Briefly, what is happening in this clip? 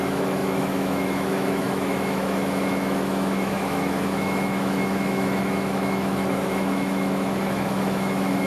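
Bobcat S650 skid-steer loader's diesel engine running steadily with a constant pitch as the machine drives carrying a bin.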